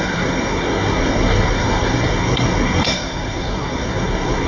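Two sharp clicks about half a second apart, the second louder, over a steady room hum: plastic wiring-harness connectors snapping into place by hand.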